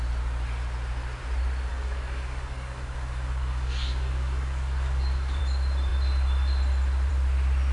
Martha-Stein-Weg, Bad Berka, Deutschland - Early Spring in Germany
Binaural recording of a feint sign of early Spring 2021 in a Park in Germany. Best spatial imaging with headphones.
Recording technology: BEN- Binaural Encoding Node built with LOM MikroUsi Pro (XLR version) and Zoom F4.
Landkreis Weimarer Land, Thüringen, Deutschland, 20 February 2021